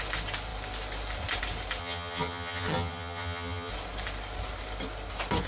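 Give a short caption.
Light clicks and taps of a pastry brush and kitchen utensils while oil is brushed over roast potatoes on the oven's trivet.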